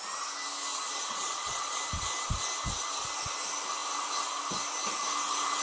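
Small hand-held hair dryer switching on and blowing steadily: a rushing air noise with a thin high fan whine, and a few low thumps about two to three seconds in. Its user thinks the dryer is about to blow up, with a red piece showing inside it and a burning smell.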